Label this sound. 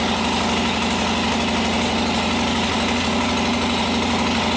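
motorcycle engine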